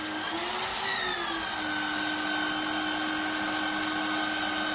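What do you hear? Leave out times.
Magnetic drill's motor whining steadily as its cutter bores through a 16 mm steel plate, the pitch wavering briefly a few times. The cutter is being pushed hard, which strains it.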